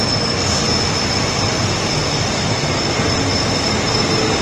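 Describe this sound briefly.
Trenitalia regional electric multiple unit rolling slowly past along the platform as it pulls out, a steady rumble of wheels on rail with a thin, steady high whine over it.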